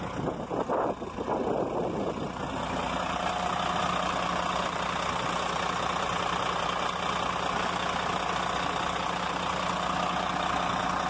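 Caterpillar inline-six diesel truck engine idling steadily, heard up close in the open engine bay.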